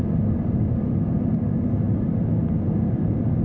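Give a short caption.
Airbus A321 cabin noise during the climb after takeoff: the jet engines and rushing air make a loud, steady, low drone, heard from a seat over the wing.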